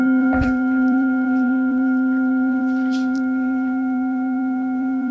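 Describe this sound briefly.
Metal singing bowl resting on an open palm, ringing on after a single mallet strike: a steady low hum with several higher overtones, slowly fading.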